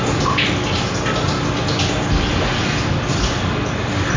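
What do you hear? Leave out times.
Water running and splashing in a kitchen sink during hand dishwashing, with a few short light clinks of dishware.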